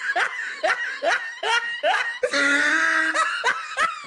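A person laughing loudly in a run of short, rising bursts, about three a second, broken by one drawn-out high cry about two and a half seconds in, then a couple more laughs near the end.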